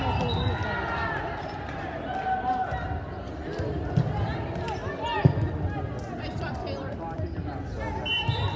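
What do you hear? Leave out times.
Volleyball hits and bounces on a hardwood gym floor amid the voices of players and spectators, echoing in a large gym.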